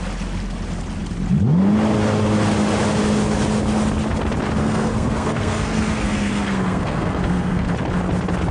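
Yamaha WaveRunner jet ski engine opened up from a slow cruise: about one and a half seconds in, the engine note sweeps up sharply and gets louder, then holds steady at speed. Rushing water and wind noise run under it.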